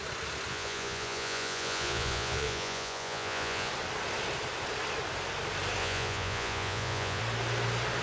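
Steady city traffic noise, with a low engine hum that comes in about two seconds in and grows a little louder toward the end.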